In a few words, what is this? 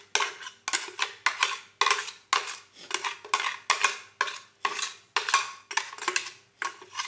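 spoon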